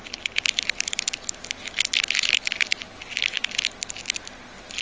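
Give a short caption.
Ear pick scraping inside an ear canal.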